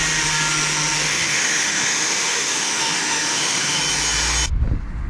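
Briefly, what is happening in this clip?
Bosch 900 W angle grinder running steadily against a Land Rover Defender axle casing, stripping off the remaining old paint, with a whine of steady tones over the grinding noise.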